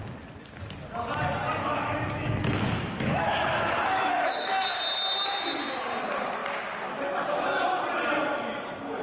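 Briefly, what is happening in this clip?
A futsal ball being kicked and bouncing on a wooden sports-hall floor, sharp irregular impacts that ring in the large hall, under voices talking and calling throughout.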